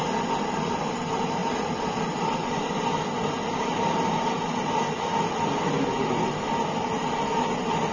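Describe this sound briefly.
Handheld canister gas torch burning with a steady hiss as its flame heats a copper pipe joint for brazing.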